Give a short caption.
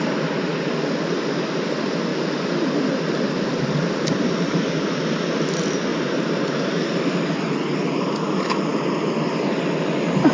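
Steady rushing of falling water, with a few faint clicks.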